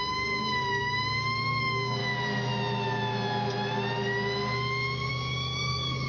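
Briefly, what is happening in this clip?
Fire engine siren wailing.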